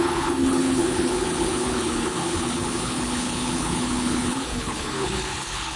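Handheld electric circular saw running steadily as it cuts along the marked end of a laminated wooden door, trimming it to fit the door frame: a steady motor whine under the noise of the blade.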